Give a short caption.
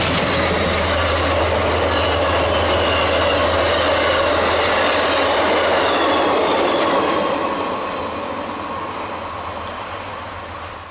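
Amtrak GE B32-8WH diesel locomotive approaching with its engine drone growing louder.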